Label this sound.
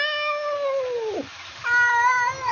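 cat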